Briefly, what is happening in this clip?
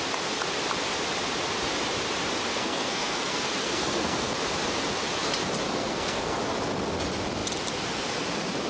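Steady rushing roar of a whitewater river's rapids far below, mixed with wind on the microphone.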